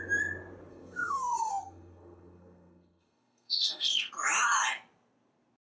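African grey parrot whistling: a rising note held briefly, then a falling note about a second later. After a short silence comes a brief, rough, voice-like burst near the end.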